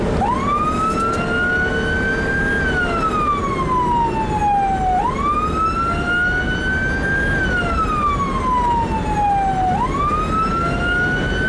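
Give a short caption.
Fire department response vehicle driving, heard from inside the cab, its engine pulling steadily.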